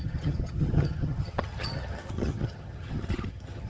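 A hiker's footsteps and scuffs on sandstone, with a loud low rumble on the camera microphone that eases after about the first second.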